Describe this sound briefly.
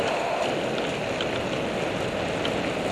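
Mountain bike riding fast down a dirt and gravel trail: a steady rush of wind on the mounted camera's microphone and tyre noise, with scattered rattles and clicks from the bike.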